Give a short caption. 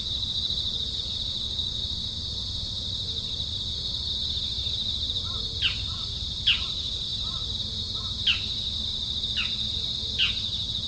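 Steady high-pitched insect drone, with birds calling over it.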